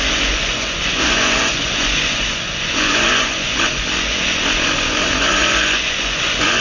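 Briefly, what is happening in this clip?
Dirt bike engine revving up and down with the throttle while riding a rough trail, with wind buffeting the helmet-mounted microphone.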